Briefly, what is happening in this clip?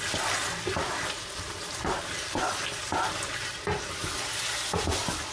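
Ground meat and diced potatoes sizzling in a frying pan.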